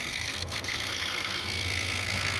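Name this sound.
scroll saw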